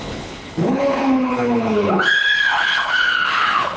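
Vocal yelling: a low yell that rises and falls from about a second in, then a long high-pitched scream held for nearly two seconds.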